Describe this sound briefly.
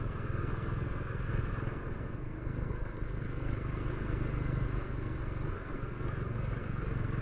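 Bajaj Dominar 400 single-cylinder motorcycle engine running at a steady cruise while being ridden, with wind noise over the microphone.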